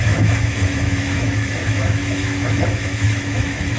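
Jet ski engine running steadily under way, a constant low hum, with wind and water rushing past.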